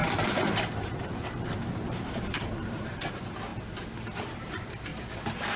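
A cardboard Happy Meal box being shaken for under a second, then faint rustling with a few small clicks as its flaps are pried open.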